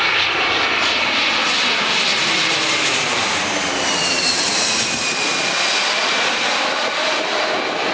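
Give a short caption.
Airbus A321-200 jet airliner on final approach, landing gear and flaps down, passing low overhead.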